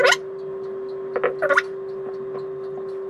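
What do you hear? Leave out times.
Ingredients tipped into a Monsieur Cuisine Plus food processor's stainless steel bowl: a handful of short, separate plops and scrapes as eggs, flour and butter cubes drop in, over a faint steady hum.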